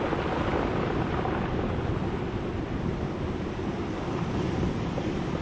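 Surf washing over a beach of rounded cobbles and pebbles, the stones rattling and rolling against each other as the water drags back through them. The sound is a steady, dense rush.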